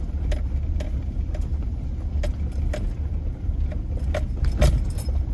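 Four-wheel-drive vehicle driving over a rough woods road, heard from inside the cab: a steady low rumble with frequent small rattles and knocks as it jolts, the loudest a clatter about four and a half seconds in.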